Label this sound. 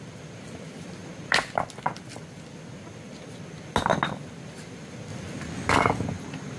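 knocking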